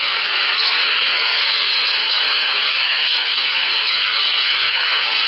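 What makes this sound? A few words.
shower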